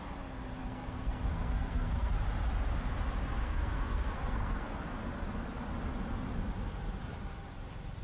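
A small car driving up a street and pulling in toward the curb, with engine and tyre noise. The sound builds about a second in, is loudest around the middle, then eases off as the car slows.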